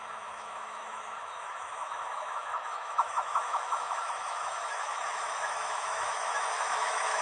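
Express train behind an electric locomotive approaching along the rails: a steady rushing noise that grows louder as it nears, with a short run of light clicks about three seconds in and again near the end.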